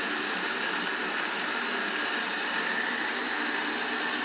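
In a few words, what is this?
hair dryer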